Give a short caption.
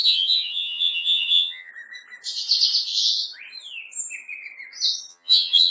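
European goldfinch singing.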